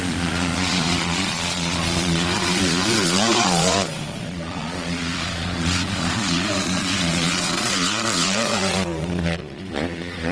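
Dirt bike engines revving on a motocross track, the pitch rising and falling quickly as the throttle is worked through turns and bumps. The sound breaks off and changes abruptly about three and a half seconds in and again about eight and a half seconds in.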